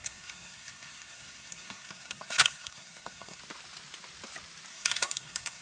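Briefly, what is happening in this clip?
Axe splitting a log lengthwise into boards.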